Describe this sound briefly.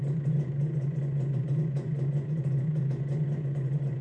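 Suzuki Satria 120 cc single-cylinder two-stroke engine idling steadily through an expansion-chamber exhaust, freshly rebuilt and running smoothly.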